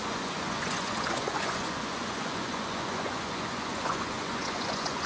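Steady rush of river water running over small ledge falls and riffles, with a few faint light splashes from a small hooked rainbow trout at the surface.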